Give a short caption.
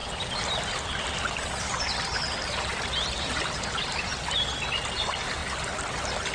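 Shallow rocky forest stream babbling and trickling steadily over stones and small cascades, with small birds chirping now and then.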